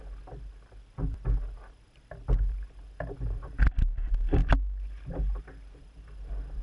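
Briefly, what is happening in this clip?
Water splashing and sloshing around a fishing kayak.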